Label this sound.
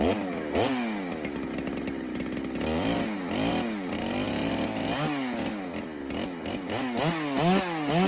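chainsaw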